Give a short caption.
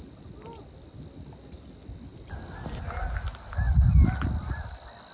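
Outdoor lakeshore ambience: insects drone in one steady high-pitched tone.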